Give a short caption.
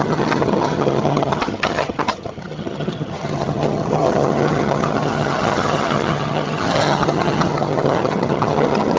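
Skateboard wheels rolling over smooth concrete pavement in a continuous rough rumble. A few sharp clacks of the board come now and then.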